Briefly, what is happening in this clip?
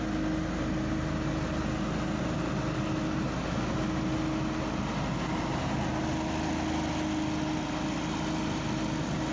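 Hurricane X3 stand-on leaf blower running steadily, its engine and fan holding one even pitch as it blows leaves across a lawn.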